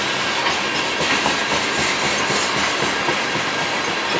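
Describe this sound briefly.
Freight train of tank cars rolling past with a steady rattle of wheels on rail and a thin, steady high squeal from the wheels.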